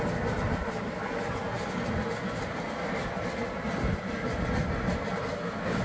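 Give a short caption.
Steam boiler blowdown.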